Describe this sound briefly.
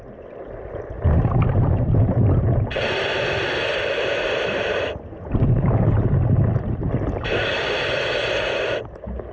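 Scuba diver breathing through a regulator underwater.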